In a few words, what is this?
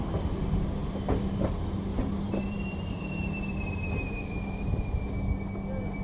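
train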